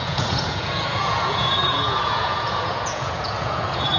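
Indoor volleyball rally: sharp slaps of the ball being hit near the start, and sneakers squeaking on the court twice, over spectators' chatter in a large gym hall.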